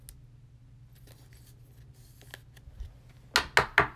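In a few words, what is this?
card pack wrapper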